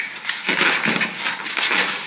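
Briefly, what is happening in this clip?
A pistol being pulled out of a cut-foam insert in a cardboard box.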